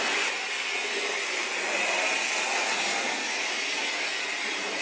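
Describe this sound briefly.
A model steam locomotive running on its track: the steady whir of its small electric motor and gearing with the rattle of its wheels on the rails.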